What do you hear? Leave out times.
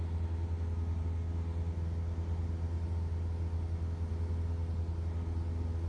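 Light propeller aircraft's engine and propeller droning steadily in climb after take-off, heard inside the cabin: a loud, even low hum with steady overtones.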